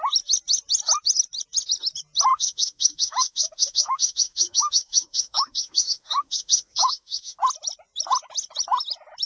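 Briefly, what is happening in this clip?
White-breasted waterhen chicks peeping for their parent: a rapid string of thin, high peeps over a series of lower single notes.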